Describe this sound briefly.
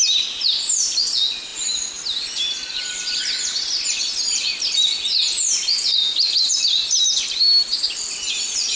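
Forest birds calling in a dense chorus: many quick, high, down-slurred chirps overlapping without a break.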